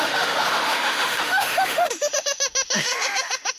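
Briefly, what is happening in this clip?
A woman laughing and giggling in several joined-up bursts.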